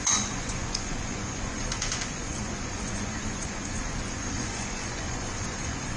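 A stainless steel plate clinks sharply twice, under a second apart, as it is handled, then a few faint light ticks follow while vegetable filling is pressed onto bread. A steady low hum runs underneath.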